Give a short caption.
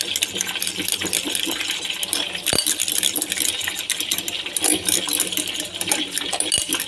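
Metal spoon beating mayonnaise in a glass bowl: a quick, continuous run of clinks and scrapes as the spoon strikes and drags against the glass.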